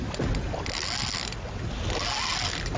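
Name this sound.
fishing reel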